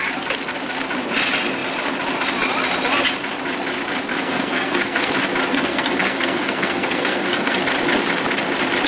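Old diesel coach's engine running at a standstill with a steady hum and a fast rattling clatter. A hiss starts about a second in and lasts about two seconds.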